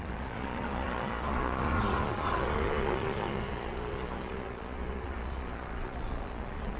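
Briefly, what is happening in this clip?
A motor vehicle drives past close by.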